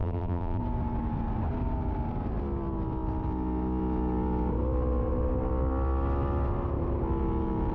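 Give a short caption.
Yamaha R1's inline-four engine heard onboard at speed on a race track, its revs dropping and climbing again several times, with quick steps in pitch at the gear changes.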